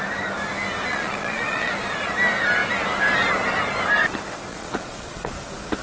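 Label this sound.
seabirds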